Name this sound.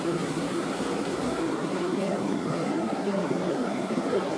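freight train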